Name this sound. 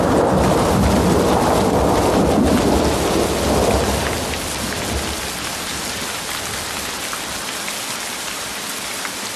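rain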